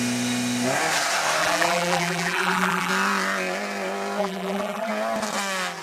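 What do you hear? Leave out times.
Peugeot 106 rally car's engine revving up and down again and again as the car is thrown around a tight course, with tyres squealing at times.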